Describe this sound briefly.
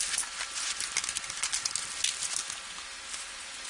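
Handling noises from reassembling an LCD monitor: its perforated sheet-metal shield and panel being moved, lifted and set down, with scattered clicks, light taps and rustling scrapes.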